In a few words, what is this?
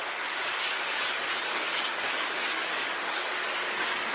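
diesel locomotive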